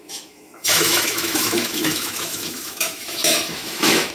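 Water poured from a stainless steel saucepan through a mesh strainer into a metal sink, starting about a second in and lasting about two seconds, then two sharp knocks.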